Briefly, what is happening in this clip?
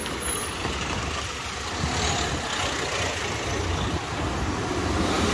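City street traffic: cars passing on the road.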